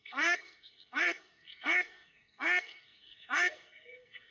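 A duck quacking five times in a steady, even series, about one quack every three-quarters of a second.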